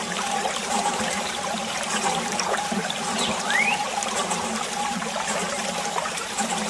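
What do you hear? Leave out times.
Water trickling steadily from a thin plastic tube into a shallow puddle.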